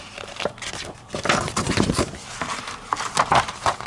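Folded paper foldout poster being unfolded by hand: irregular crinkling and rustling of the paper, with sharper crackles about one and a half seconds in and again near the end.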